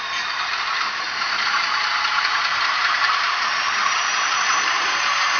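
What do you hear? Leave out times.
HO-scale model diesel locomotives running past close by on the layout track, giving a rattling, clattering running noise with a steady high whine.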